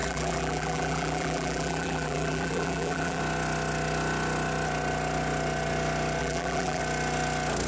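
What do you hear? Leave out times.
Gas engine of a County Line hydraulic log splitter running steadily, with a few brief knocks scattered through.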